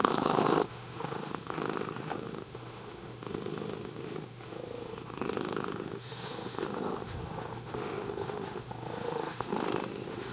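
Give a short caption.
Sphynx cat purring close to the microphone.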